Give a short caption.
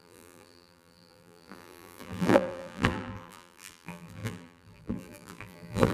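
Wooden cabinet drawers pulled open and pushed shut by hand, several times over.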